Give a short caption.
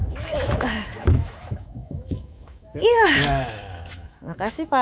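Scuffing, bumping and footsteps as a person climbs down out of a beached fibreglass boat onto sand.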